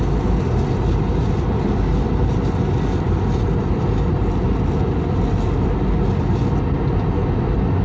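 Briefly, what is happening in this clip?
Airbus A319 cabin noise heard from a window seat over the wing in flight: steady engine and airflow noise, strongest in the low range, with no change in level.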